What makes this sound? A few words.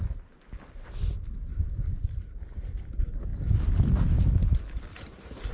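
footsteps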